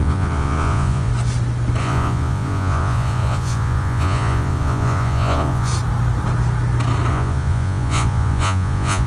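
Tombow ABT brush pen tip rubbing on paper as it colours in a shaded downstroke: soft, repeated scratching, the strokes coming quicker near the end, over a steady low hum.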